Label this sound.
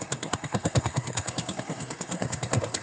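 diesel engine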